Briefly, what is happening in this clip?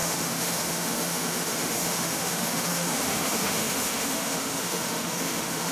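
Petrol engine of a Remet RS80 branch logger running steadily.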